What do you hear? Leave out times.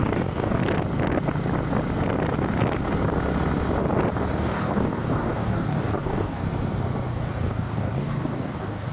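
Yamaha R15 V3's single-cylinder engine running steadily while riding.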